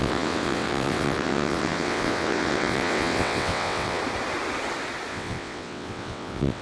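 Sea surf washing onto a sandy beach: a steady rush that swells in the middle and eases off about five seconds in. Near the end, wind buffets the microphone.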